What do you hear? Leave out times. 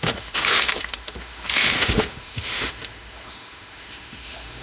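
A large cardboard microwave box being pushed into an SUV's cargo area, scraping and knocking several times.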